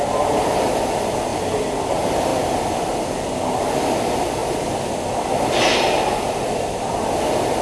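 Air-resistance flywheel of a Concept2 rowing machine, set to level 10, whirring steadily as it is rowed hard, with a brief hiss about six seconds in.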